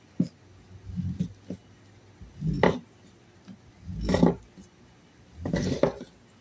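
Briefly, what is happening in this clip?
Fire roll being rolled hard under a wooden board across a plywood tabletop.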